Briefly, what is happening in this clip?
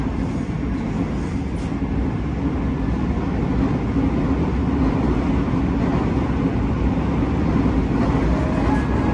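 Seoul Metro Line 2 subway train heard from inside the car while running between stations in a tunnel: a loud, steady low rumble of wheels and running gear.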